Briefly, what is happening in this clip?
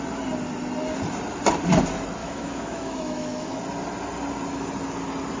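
JCB 3DX backhoe loader's diesel engine running under load while the backhoe and loader work, with a steady whine that wavers and shifts in pitch as the load changes. Occasional sharp knocks.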